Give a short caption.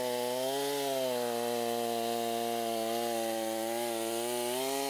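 An engine idling steadily.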